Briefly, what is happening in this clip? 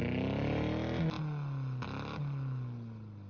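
Old sedan's engine revved hard.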